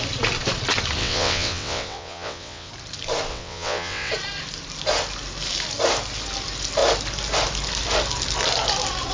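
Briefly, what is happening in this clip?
Water poured from a bowl into a plastic watering can, splashing and trickling.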